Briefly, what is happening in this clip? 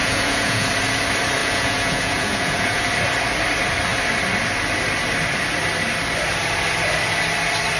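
A steady motor or machine running.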